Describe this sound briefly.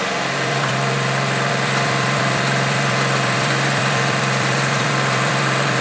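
Heavy truck's diesel engine idling with a steady low hum.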